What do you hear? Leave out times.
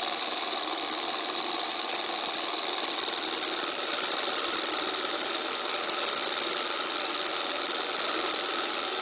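Tiny alcohol-fired Stirling engine running fast: a steady, even mechanical clatter from its spinning flywheel, crank and pistons.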